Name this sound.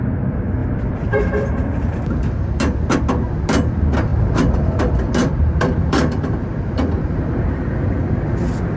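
vehicle engine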